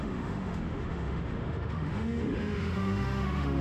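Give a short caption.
Motocross dirt bike engine heard on board at race pace, revving up and falling back again and again through corners and straights, with a few brief dips where the throttle closes.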